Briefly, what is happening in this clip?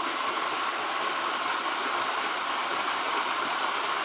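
Small waterfall splashing steadily into a rock pool: an even rush of falling water.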